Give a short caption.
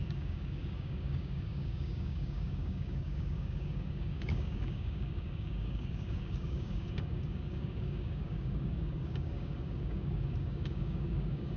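A car driving.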